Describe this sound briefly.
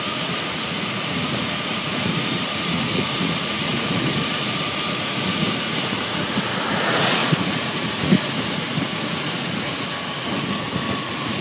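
Wind rushing over a phone's microphone on a fast downhill bicycle descent.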